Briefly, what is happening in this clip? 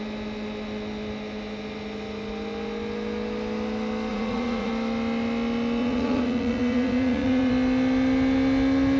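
Honda CBR Fireblade's inline-four engine pulling through the gears on a break-in ride.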